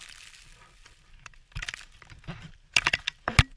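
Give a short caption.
Ice falling from above and striking around the rappeller: a scatter of sharp cracks and knocks.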